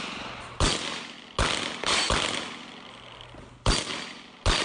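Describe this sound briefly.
Semi-automatic pistol shots.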